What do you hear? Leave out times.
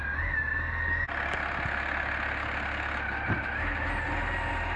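Dennis Eagle side-loading garbage truck running, its engine rumbling under a whine that falls in pitch as the truck slows to a stop.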